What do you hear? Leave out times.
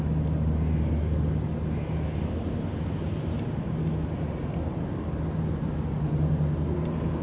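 A low, steady engine rumble, like vehicles running nearby.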